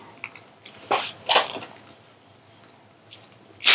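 Crimson acrylic paint squeezed from a tube into a measuring spoon: two short, soft spurts about a second in, a louder sharp one near the end, and a few faint clicks of the tube and spoon being handled.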